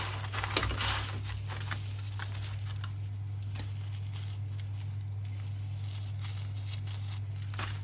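Hands rummaging through salt-crusted squid in a metal roasting tin: scattered scratchy rustles and crunches of coarse salt, most in the first second or so, over a steady low hum.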